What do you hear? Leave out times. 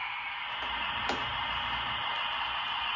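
HO scale model diesel switcher locomotive running slowly along the track: a steady whirring hiss from its small motor and wheels on the rails.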